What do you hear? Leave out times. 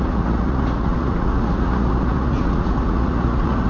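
Iveco Urbanway 18 articulated city bus standing with its engine idling: a steady, unchanging low hum.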